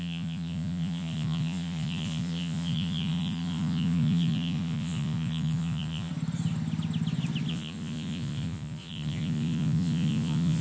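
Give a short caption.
A brood of serati (Muscovy-cross) ducklings peeping without pause, many short high cheeps overlapping.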